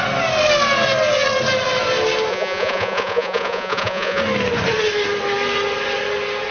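Several Formula One cars' engines at high revs, overlapping, their pitch sliding down.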